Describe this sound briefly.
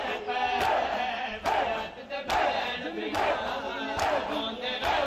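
A crowd of men chanting a noha in unison with matam.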